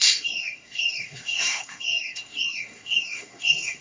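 A small bird chirping over and over, a short down-slurred chirp about twice a second. A single sharp click just after the start is the loudest sound.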